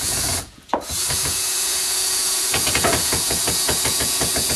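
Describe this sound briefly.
Cordless drill driving a screw into a wooden deck board: two short bursts.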